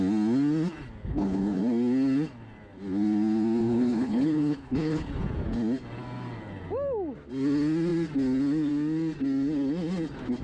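Two-stroke Honda CR85 dirt bike engine, an 85 cc single, running hard on a trail. The throttle opens and closes repeatedly, so the engine note climbs, holds and drops several times, with one quick rev blip about 6.5 s in.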